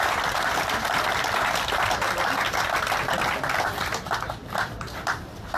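A small crowd applauding a speaker who has just finished, thinning to a few scattered claps near the end.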